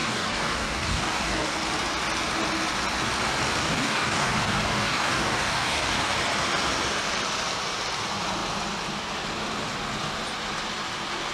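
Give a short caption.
American Flyer prewar 572 4-8-4 tinplate toy steam locomotive running with its cars on O gauge track: a steady rushing noise of motor, gears and wheels on the rails.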